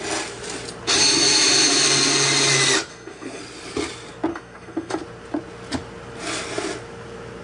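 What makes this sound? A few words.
cordless drill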